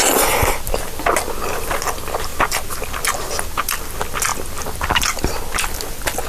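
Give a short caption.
A person chewing a mouthful of curry and rice eaten by hand, with a dense run of small wet mouth clicks and smacks.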